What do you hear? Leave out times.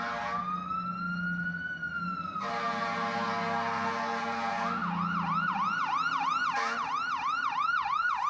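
Aerial ladder fire truck responding.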